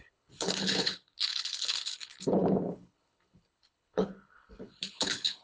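Casino chips clattering and dice and a wooden dice stick knocking and sliding over the felt of a craps table, in several separate bursts with short clicks near the end.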